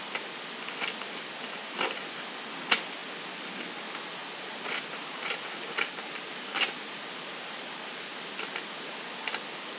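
Scissors snipping through a sheet of paper: about a dozen short, irregularly spaced snips, the sharpest about two and a half seconds in.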